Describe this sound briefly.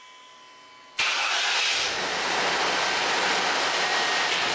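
Chevrolet pickup truck engine starting on a freshly installed battery.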